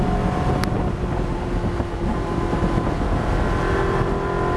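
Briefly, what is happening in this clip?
Ferrari Challenge race car's V8 engine heard from inside the cockpit at racing speed, its pitch repeatedly climbing as it revs up through the gears and dropping on braking and downshifts.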